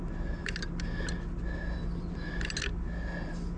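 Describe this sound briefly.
Caulk gun being squeezed to lay self-leveling lap sealant along a seam, giving a few sharp clicks.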